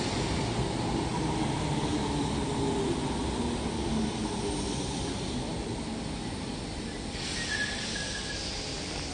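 Electric suburban multiple-unit train running on the far tracks: a steady rumble with a faint motor hum, slowly fading. A hiss comes in about seven seconds in.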